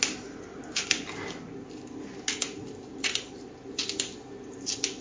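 Kitchen knife slicing through fresh okra pods held in the hand: faint crisp cuts, often two close together, about once a second.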